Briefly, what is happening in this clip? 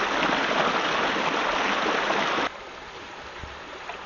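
Shallow stream water flowing, with a few small splashes in the first part.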